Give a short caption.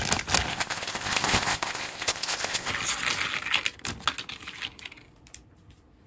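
Thin clear plastic bags crinkling and rustling as hands handle and open bags of small toy pieces.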